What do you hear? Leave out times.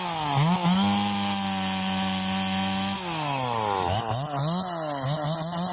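Stihl MS 440 two-stroke chainsaw cutting firewood logs at high revs, its pitch sagging under load in the wood.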